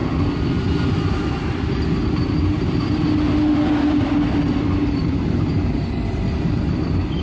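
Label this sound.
train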